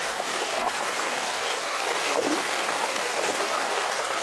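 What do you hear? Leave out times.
Shallow rocky stream rushing steadily over stones, with a few sharp knocks now and then.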